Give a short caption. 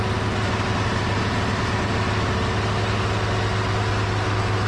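Engines running steadily while a skid steer loads manure into a spreader.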